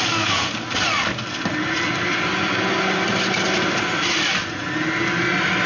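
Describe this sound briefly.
Breville centrifugal juicer running, its motor note sagging and rising again several times as it works through pieces of honeydew and apple. Several sharp cracks and snaps come through as the fruit is cut up.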